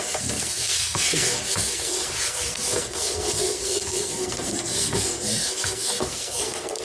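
Continuous rubbing and scratching sounds with light scattered clicks, under a faint steady hum.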